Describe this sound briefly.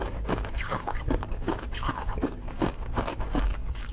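Hard, clear ice cubes being bitten and crunched between the teeth, a fast, unbroken run of sharp cracking crunches picked up close by a clip-on microphone.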